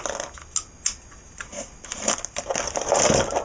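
Hands rummaging through a cardboard box of old switches and parts: plastic bags crinkling and small parts clicking against each other, with one sharp click about a third of half a second in and more rustling near the end.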